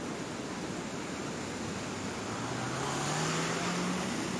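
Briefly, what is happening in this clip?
Floodwater rushing steadily over a road.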